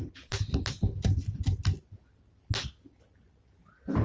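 A quick, uneven run of about nine sharp clicks over two seconds, then a single click, and a softer knock near the end.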